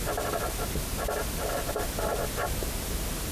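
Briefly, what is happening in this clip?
Felt-tip marker writing on paper.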